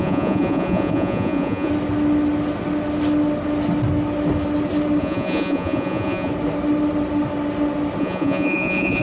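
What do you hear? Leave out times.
Tram running, heard from inside the car: a steady electric hum over the rumble of the wheels, with scattered clicks from the rails.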